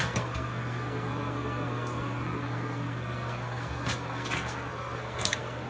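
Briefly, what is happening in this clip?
Steady low mechanical hum, like an appliance or air-conditioning unit running, with a few sharp clicks and taps scattered through it.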